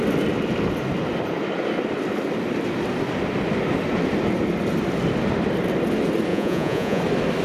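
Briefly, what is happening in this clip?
A diesel-hauled passenger train passes at speed.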